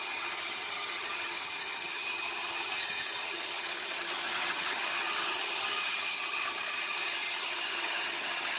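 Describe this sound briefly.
Evolution EVOSAW180HD 7-1/4-inch circular saw, fitted with a steel-cutting blade, cutting through a wooden plank. A steady motor whine runs under the noise of the blade in the wood, without a break.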